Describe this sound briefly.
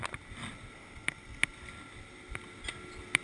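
Steady mechanical hum of a chairlift's bullwheel terminal running, with irregular sharp clicks and knocks from ski poles, skis and boots as the wearer shuffles forward to load.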